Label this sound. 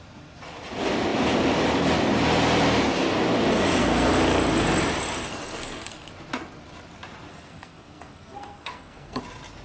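block press machine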